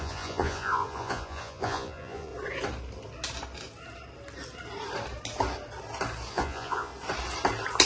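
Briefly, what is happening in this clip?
Metal ladle stirring thick dal palak in an aluminium kadhai, clinking and scraping against the pan in irregular clicks.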